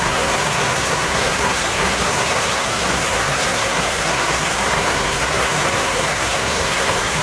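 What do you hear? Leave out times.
Steady rushing noise, even and unbroken, with no distinct calls, knocks or other events.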